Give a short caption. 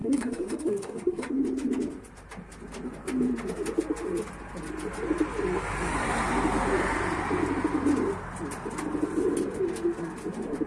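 Many domestic pigeons cooing continuously in a loft during breeding season.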